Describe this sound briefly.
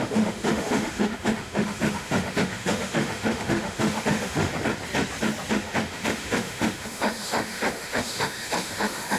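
Steam locomotive working.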